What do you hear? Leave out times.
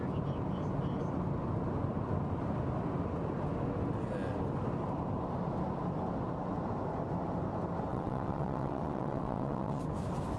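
Steady road and engine noise heard inside a cargo van's cabin at freeway speed.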